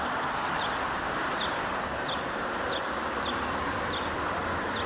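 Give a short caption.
Freight train rolling across the railway overpass, a loud steady rumble and roar.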